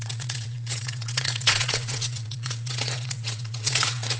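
Wrapper of a 1994 Donruss baseball card pack crinkling and tearing as it is ripped open by hand, a run of crackles loudest about halfway through and again near the end, over a steady low hum.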